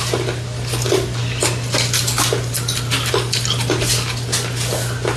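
Scattered small clicks and smacks of children eating at a table, about two a second, over a steady low hum.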